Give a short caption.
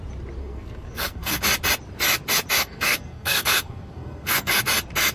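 Aerosol can of brake cleaner sprayed in about fifteen short hissing squirts, in two runs with a brief pause between them, onto a motorcycle's rear brake caliper.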